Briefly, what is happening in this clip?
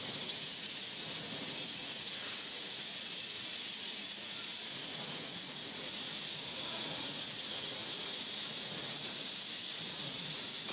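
Steady, loud hiss of a torch's gas jet on an automated cutting machine working a steel plate.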